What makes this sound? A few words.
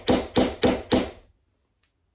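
hammer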